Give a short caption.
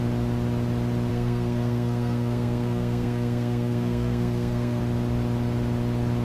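Steady low electrical mains hum, with a faint buzz of higher overtones and light hiss. It is unchanging, with no other sound.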